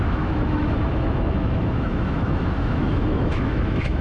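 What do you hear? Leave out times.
Motorcycle riding in city traffic: a steady mix of the bike's engine, wind on the microphone and surrounding traffic.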